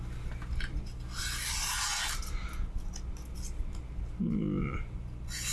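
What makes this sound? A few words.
knife cutting paper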